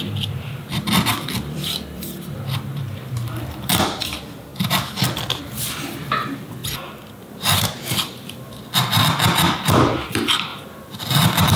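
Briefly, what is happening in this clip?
Steel chisel chopping and paring into a beech block.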